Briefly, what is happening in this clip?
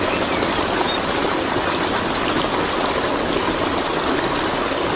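Steady flowing water of a stream, an even rushing sound.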